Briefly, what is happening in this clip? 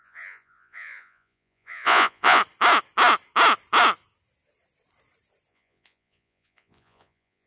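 Crow calling.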